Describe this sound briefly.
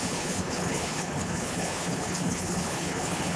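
Amada LC 2415 Alpha II 1.5 kW laser cutting machine running with a steady machine hum.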